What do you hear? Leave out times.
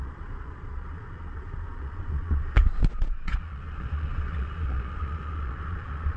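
Airflow of a paraglider in flight buffeting the camera microphone.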